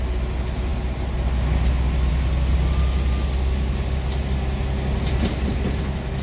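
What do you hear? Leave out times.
Scania East Lancs Esteem single-deck bus on the move: a steady, heavy low engine and road rumble with a steady drone, and frequent short clicks and rattles.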